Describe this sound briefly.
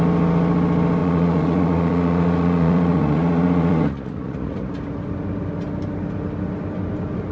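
International 9900ix truck's diesel engine heard from inside the cab.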